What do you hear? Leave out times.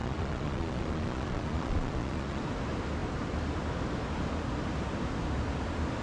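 Fast mountain river rushing in a steady, loud roar of white water.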